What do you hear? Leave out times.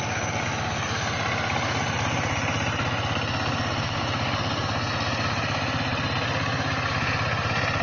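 Two-wheel power tiller's single-cylinder diesel engine running steadily under load as its rotary tiller churns through dry soil. Its pitch sweeps up and down a few times as the machine turns and passes.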